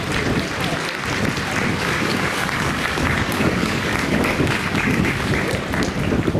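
Crowd of spectators applauding steadily, a dense patter of many hands clapping with voices mixed in. Near the end a sudden loud, low thud with a short ringing hum cuts across it.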